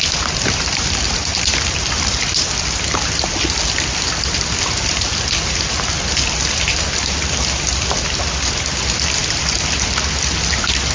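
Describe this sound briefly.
Steady rain falling.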